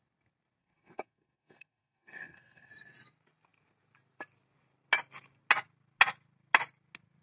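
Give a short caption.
Fired red clay bricks knocked together, giving sharp ringing clinks.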